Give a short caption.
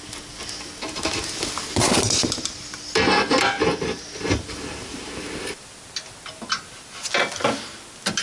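Workshop handling noises: scattered metal clicks and taps with rubbing as an adjustable wrench works the thermostat-bypass fitting on an aluminium transmission cooler resting on a cardboard box.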